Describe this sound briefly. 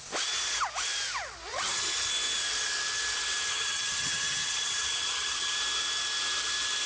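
Cordless electric ratchet running on a 10 mm radiator mounting bolt, a steady high whine.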